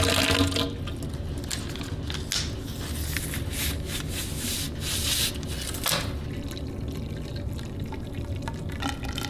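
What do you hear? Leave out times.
Water poured from a glass measuring cup into an upright PVC pipe, filling it to soak wood strips for bending.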